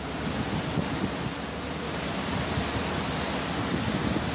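Steady rush of water churned up in a river cruise boat's wake, mixed with wind buffeting the microphone, with one brief thump about a second in.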